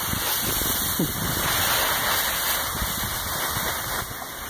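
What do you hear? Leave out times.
Dry oak leaves rustling and crunching steadily as a Rottweiler burrows and roots through a deep leaf pile, nosing for its ball.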